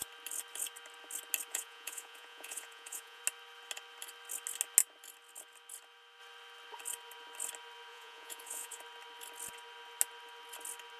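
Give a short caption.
Knife slicing raw steak into strips on a bamboo cutting board: quick, irregular knocks and scrapes of the blade against the wood, over a faint steady hum.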